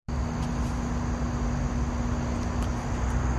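Steady outdoor background noise, starting a moment in: a low rumble with a steady low hum and a thin, high-pitched steady whine over it.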